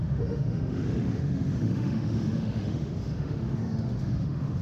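Many off-road racing dirt bike engines running and revving together at the start line: a loud, dense, unbroken engine noise with pitches that rise and fall.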